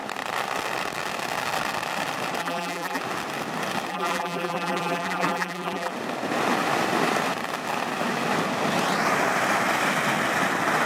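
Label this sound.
firecracker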